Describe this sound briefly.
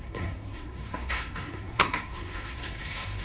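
Scattered light clicks and taps of metal scissors and a flower nail being handled while buttercream roses are lifted off the nail onto a cake, over a steady low hum.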